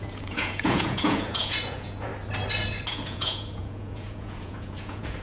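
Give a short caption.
Scattered short clicks, clinks and rustles over a steady low hum.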